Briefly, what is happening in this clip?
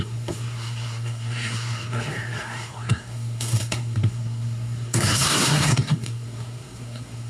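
Steel knife blade drawn along a Work Sharp diamond sharpening plate.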